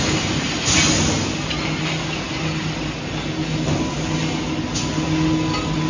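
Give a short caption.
Steady hum of factory machinery with a few short metal clanks as steel base-jack parts are handled and loaded into an automatic welding machine.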